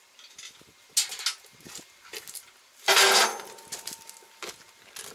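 Wooden planks being shifted on a small flatbed trailer, knocking and clattering against it. A few separate knocks come first, then a loud clatter of about half a second midway, then more knocks.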